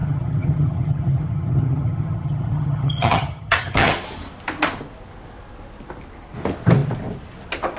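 Low rumble of a moving car heard inside the cabin, fading out about two and a half seconds in. Then a series of sharp clicks and knocks from a door handle and latch as a room door is opened.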